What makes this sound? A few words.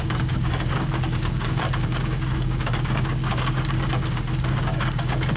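rain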